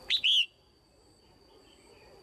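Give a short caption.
Female red-whiskered bulbul calling.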